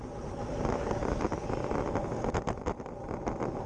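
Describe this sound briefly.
Wind buffeting the microphone of a handlebar-mounted camera on a moving road bike, over the steady hum of tyres on asphalt, with a few short clicks.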